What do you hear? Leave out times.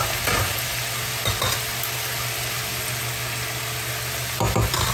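Chopped onions, tomatoes and greens sizzling in a nonstick frying pan, the hiss slowly dying down. A few short clusters of clatter from the utensils against the pan break in.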